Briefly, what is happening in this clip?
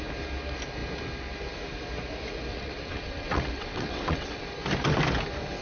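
Several sharp knocks and clicks of hands working loose plastic and metal parts inside a stripped car dashboard.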